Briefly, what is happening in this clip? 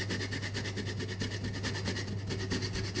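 Hard cheese being shaved on a long rasp grater: a fairly faint, rhythmic scraping, over a steady low hum.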